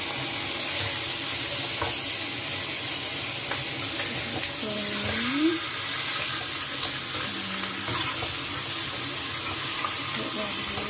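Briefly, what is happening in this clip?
Whole chicken frying in a little hot oil in a wok: a steady sizzle.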